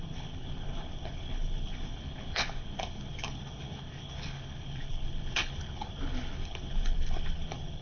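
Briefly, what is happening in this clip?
Raccoon crunching dry pet-food kibble.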